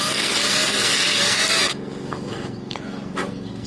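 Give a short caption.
Workzone 12 V cordless drill boring a dowel hole through a dowelling jig into a wooden board, its motor pitch wavering under load.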